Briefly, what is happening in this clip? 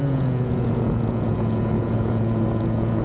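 Snowmobile engine running under way, its pitch falling and rising with the throttle.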